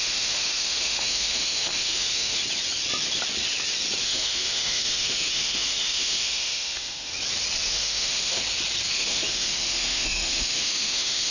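Steady loud hiss with faint scattered clicks, dipping briefly about seven and a half seconds in.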